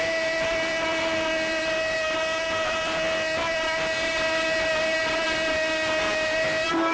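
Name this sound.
commentator voice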